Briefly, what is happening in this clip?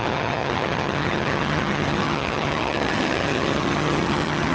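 Lockheed C-130 Hercules at takeoff power: its four turboprop engines and propellers make a loud, steady drone with a deep low hum beneath it as it rolls down the runway and lifts off.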